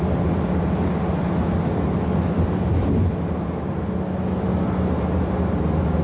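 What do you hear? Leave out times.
A Scania N230UD double-decker bus heard from the upper deck while under way, its diesel engine running steadily with road noise.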